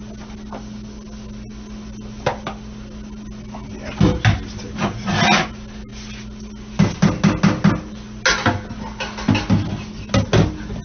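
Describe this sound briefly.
Cooking utensils knocking and scraping against a pan of pasta and sauce: irregular sharp clanks.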